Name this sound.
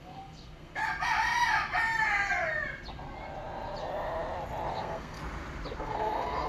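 rooster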